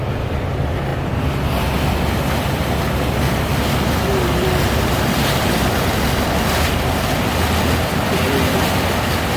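A car ploughing through floodwater, heard from inside the cabin: a steady rushing hiss of water thrown out by the wheels over the low hum of the engine. The hiss grows brighter about a second in.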